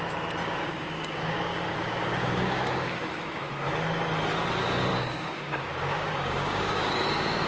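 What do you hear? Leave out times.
Caterpillar 3406E inline-six turbo diesel in a Peterbilt 379 running after a full overhaul.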